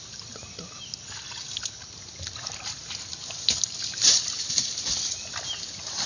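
Water splashing and sloshing as fish thrash in shallow muddy water inside a net. The sharpest splashes come about three and a half to four seconds in, as a hand reaches in to grab a fish.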